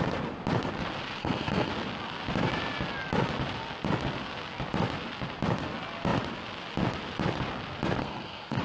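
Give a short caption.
Aerial fireworks display.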